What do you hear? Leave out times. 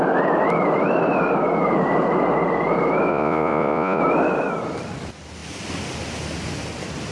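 Rushing noise of ocean surf.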